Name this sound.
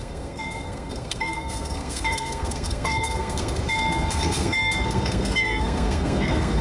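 diesel locomotive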